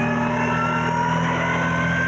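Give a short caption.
Kawasaki Teryx side-by-side running on the move.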